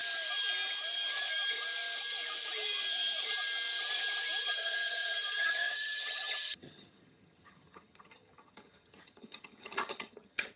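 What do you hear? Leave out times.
A router spindle on a CNC Piranha cuts a slingshot outline into a wooden board with a small down-cut bit. It gives a loud, steady high-pitched whine, with a repeating rise-and-fall of tones beneath it as the machine traces the curves.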